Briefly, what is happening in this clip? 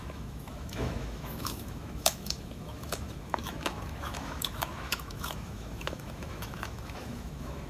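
Close-up chewing of fried catfish and rice, with frequent short, sharp crunches and mouth clicks, over a low steady hum.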